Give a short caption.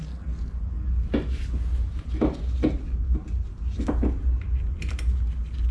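Clicks and light knocks of a Yamaha Big Bear 350 carburetor's parts being handled as its cover is fitted.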